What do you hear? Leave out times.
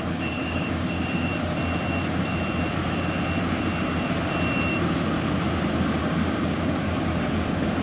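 Yanmar AW70GV combine harvester running steadily under load as it cuts rice, a dense engine drone with the clatter of its cutting and threshing gear.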